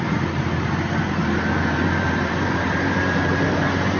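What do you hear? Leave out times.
Steady road noise heard from a moving vehicle in night traffic: a low engine hum under tyre and wind rush, with other cars and motorcycles running close alongside.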